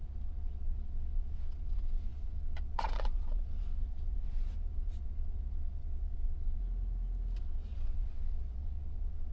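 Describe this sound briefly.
Steady low rumble of a car's interior.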